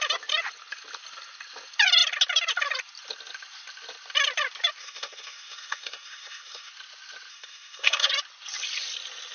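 Metal spoon scraping and knocking in a pot of hot water in short squeaky bursts as boiled eggs are lifted out into a strainer. Near the end comes a hissing splash of the hot water being poured off into the sink.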